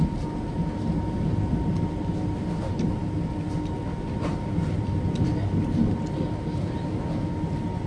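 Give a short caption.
Running noise inside a new sleeper carriage of a moving passenger express train: a steady rolling rumble with a constant hum and scattered light clicks.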